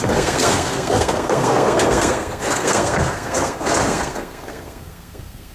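Welded-wire livestock hauler panels scraping and rattling as the cage is slid over the tailgate into a pickup bed, with many quick clanks; the scraping dies down after about four and a half seconds.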